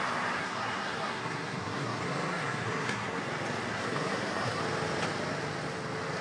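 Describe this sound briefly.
Steady engine and road noise of a moving car.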